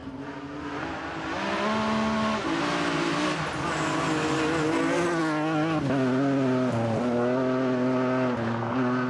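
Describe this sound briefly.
Rally cars driven hard on a special stage: engine note climbing under acceleration and dropping sharply at each gear change or lift, again and again.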